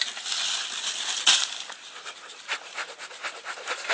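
Scratching and rustling in dry fallen leaves, made up of many short crackly strokes, with one louder sharp crackle about one and a half seconds in.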